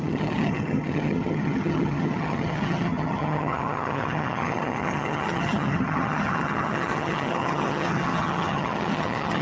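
Diesel engine of a forestry machine clearing brush, running steadily, mixed with road traffic noise that swells about four seconds in and eases off near the end.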